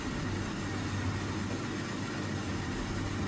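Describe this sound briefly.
Open freight wagons of the very long Indian Railways freight train 'Sheshnaag' rolling past, a steady noise of wheels on the rails with a fluctuating low rumble.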